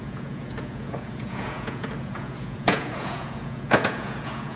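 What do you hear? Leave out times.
Plastic retaining clips of a car's rear cargo-area sill trim panel snapping loose as the panel is pulled up by hand: several sharp snaps.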